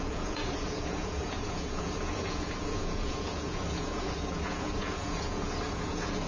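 Okra, potato and fish curry simmering in a wok, with a spatula stirring it and tapping against the pan a few times, the sharpest tap a little under half a second in. A steady faint hum runs underneath.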